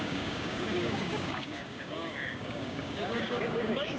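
Men's voices talking and calling out over a loud, steady outdoor rumble. One voice is making a public announcement, with other voices overlapping it.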